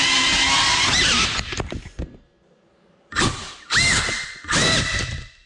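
GEPRC Cinelog 35 cinewhoop drone's brushless motors and propellers whining at steady throttle, then faltering and cutting out about one and a half seconds in as the drone crashes. After about a second of quiet, the motors give three short bursts of whine.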